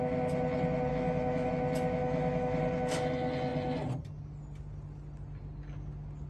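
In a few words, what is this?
tap changer motor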